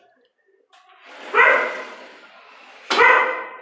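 A dog barking twice, about a second and a half apart.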